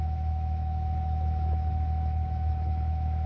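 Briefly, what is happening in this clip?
A tour boat's engine running steadily, heard from on board.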